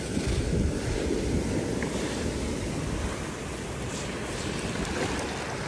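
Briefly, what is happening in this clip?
Shallow surf washing in over wet sand, with wind noise on the microphone.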